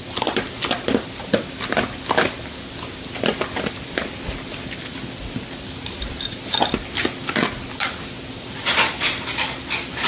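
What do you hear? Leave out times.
Small dog crunching dry kibble: sharp, irregular crunches in spurts with short pauses between mouthfuls.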